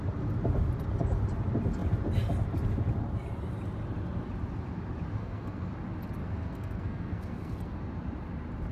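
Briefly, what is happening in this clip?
Road noise heard from inside a moving car on a highway.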